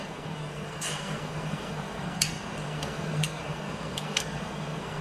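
Light clinks of a fork against a plate as scrambled egg is tasted, four short ones spaced about a second apart, over a steady low room hum.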